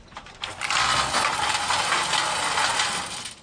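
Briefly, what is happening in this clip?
Clanks and metallic rattling from an old freight elevator's collapsible steel scissor gate being worked.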